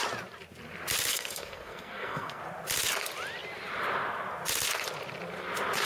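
Belt-fed AR-style rifle firing five short bursts of automatic fire, one about every one and a half seconds.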